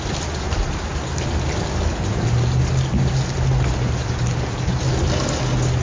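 Steady outdoor background hiss with a few faint clicks, joined about two seconds in by a low steady hum.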